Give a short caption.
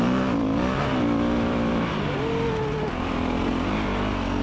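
KTM motorcycle engine running while riding, its pitch rising and falling again and again with the throttle.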